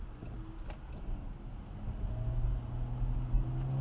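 Car driving noise picked up by a dash cam inside the vehicle: a steady low road and engine rumble. About two seconds in, a steadier engine hum joins and grows a little louder.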